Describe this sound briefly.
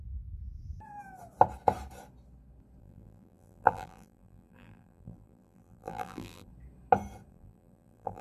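Cleaver-style kitchen knife chopping cherry tomatoes on a wooden cutting board.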